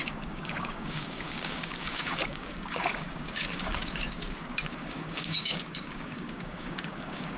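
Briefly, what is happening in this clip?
Shallow river water sloshing and splashing while a beaver trap set is worked in it by hand.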